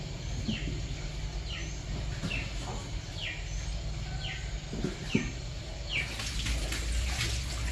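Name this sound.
bird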